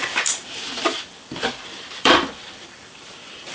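Handling sounds as cloth drawstring dust bags are lifted out of a cardboard shoe box lined with tissue paper: light rustles and taps, with one sharper knock a little over one and a half seconds in.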